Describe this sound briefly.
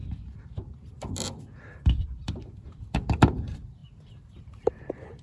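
Cable-pulled wooden pop door of a chicken coop being opened: a string of knocks, clicks and rattles from the door, cable and wire mesh.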